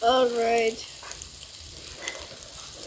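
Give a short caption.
Two drawn-out, wordless voice sounds of enjoyment while tasting food: the first held steady.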